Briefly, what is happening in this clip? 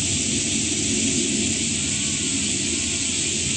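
Steady, dense high-pitched hiss of an outdoor insect chorus, unchanging throughout, over a faint low rumble.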